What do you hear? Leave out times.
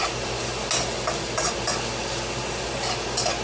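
A utensil scraping and tapping against a pan as onion, garlic and ginger are stirred and sautéed, with a steady sizzle of frying underneath.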